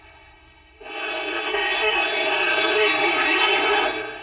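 CSX diesel locomotive's air horn sounding one long chord of several notes for about three seconds, starting about a second in, over the low steady noise of the passing freight train.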